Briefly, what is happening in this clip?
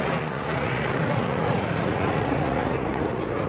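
Steady engine noise of a display jet flying overhead.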